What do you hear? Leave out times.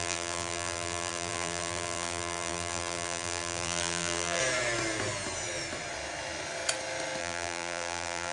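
KitchenAid Artisan stand mixer running steadily with a motor whine as it mixes butter, sugar and flour.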